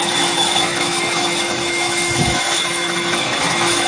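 Bandsaw running steadily without cutting, a constant whir with a steady hum from its motor and blade. One soft knock about halfway through.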